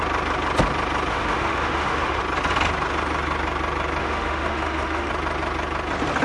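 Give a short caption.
Small motor of a miniature model tractor running steadily, driving its gear-driven spading arms.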